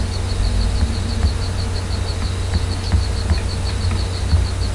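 Background room noise: a steady low hum with a faint high-pitched chirp repeating evenly several times a second, and a few faint clicks.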